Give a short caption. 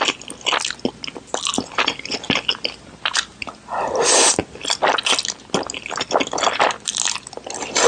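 Close-miked eating sounds of noodles.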